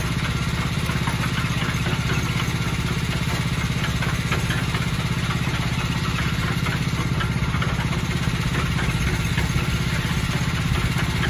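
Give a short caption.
Small engine running steadily at a constant speed, with no change in pitch or level.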